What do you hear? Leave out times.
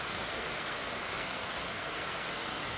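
Steady rushing noise on a Boeing 787-8 flight deck in the climb after takeoff: air flowing past the airframe and the air conditioning, with a faint high steady whine.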